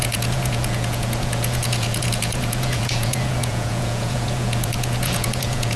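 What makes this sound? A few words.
phone parts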